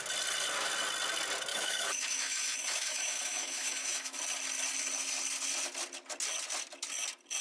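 Pressure washer spraying: a steady hiss from the water jet, broken by a few short stops near the end.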